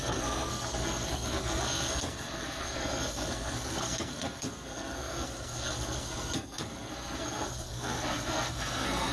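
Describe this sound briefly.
Brazing torch flame burning with a steady rushing noise as it heats copper refrigeration joints to unsweat a thermostatic expansion valve. A few light clicks are heard.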